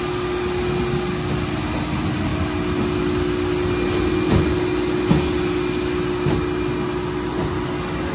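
Trim-die machine for blow-fill-seal vial cards running: a steady hum, with a few sharp clicks about four and a half seconds in and again near the end as it cycles.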